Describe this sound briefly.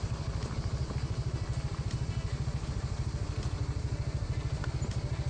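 Motorcycle engine running steadily at low speed, a rapid, even low pulsing with no change in pace.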